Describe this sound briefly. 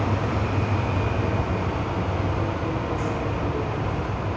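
MTR M-Train electric multiple unit heard from inside the car, running through a tunnel: a steady rumble of wheels on rail and running gear.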